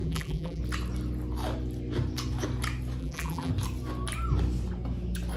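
Close-miked chewing and wet mouth clicks of a man eating a mouthful of rice and vegetables by hand, with fingers squishing rice on the plate, over a steady low hum.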